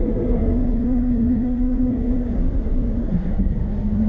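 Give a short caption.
Acura RSX's 2.0-litre four-cylinder engine heard from inside the cabin while lapping a track, running hard at high revs and dipping in pitch several times before climbing again, over a steady rumble of road and wind noise.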